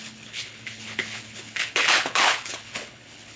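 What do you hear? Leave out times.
Bubble wrap crinkling and crackling as it is pulled open from around a framed picture.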